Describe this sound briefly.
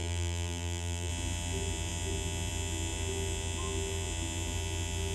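Permanent-makeup pen machine running with a steady electric buzz and hum, its tone shifting slightly now and then.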